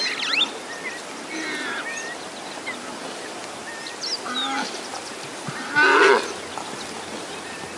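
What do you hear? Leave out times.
Wild animal cries.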